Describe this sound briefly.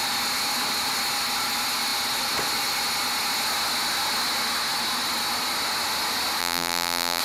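Large sawmill band saw running steadily and sawing small teak logs: a loud constant hiss with a strong steady high tone. Several short knocks of wood being moved against the carriage are heard along the way.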